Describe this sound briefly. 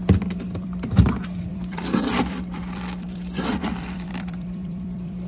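Dry dog kibble being scooped with a plastic measuring cup.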